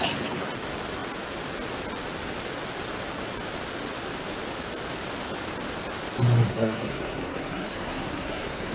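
Steady background hiss of the recording, with a short sharp sound right at the start and a man's brief voiced sound, like a short "uh", a little past halfway.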